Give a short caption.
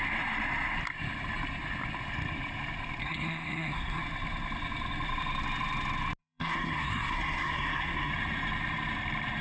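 Harley-Davidson police motorcycle V-twin engine running at low speed, heard from a camera mounted on the bike, with other motorcycles of the pack close ahead.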